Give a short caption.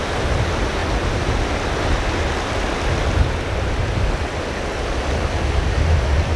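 Ocean surf washing steadily onto a beach, with a low rumble underneath that rises and falls.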